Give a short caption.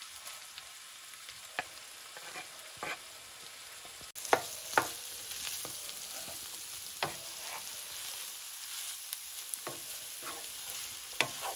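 A knife cutting mushrooms on a wooden board, a few separate sharp chops.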